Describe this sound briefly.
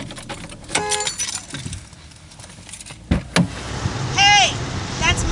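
Car keys jangling and clicking as they are handled inside a car.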